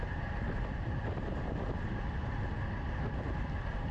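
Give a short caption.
Steady rush of wind on the microphone, with road noise, from a road bike descending at speed.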